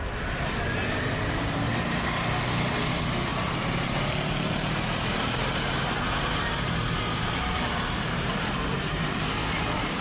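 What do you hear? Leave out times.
Street traffic ambience.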